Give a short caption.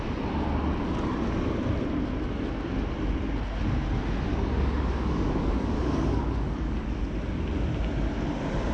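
Riding noise from a moving vehicle: wind on the microphone over an engine's low running note that rises and falls, with road and traffic noise.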